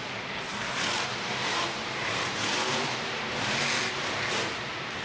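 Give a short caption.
Monster truck's engine revving hard in repeated surges, its pitch rising and falling.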